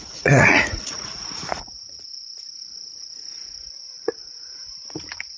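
A cricket trilling steadily on one high, unbroken note. A short vocal sound comes in the first second, and there is a single faint click about four seconds in.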